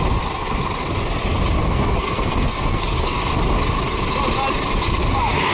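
Scania truck's diesel engine running as the truck pulls slowly out of its parking bay, with a short air hiss near the end.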